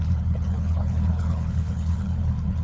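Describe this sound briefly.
Boat engine idling in neutral, a steady low rumble.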